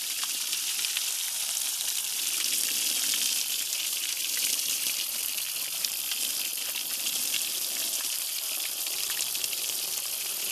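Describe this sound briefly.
Garden hose spraying a steady stream of water that splashes onto a mini llama's wet wool, a continuous hissing splash.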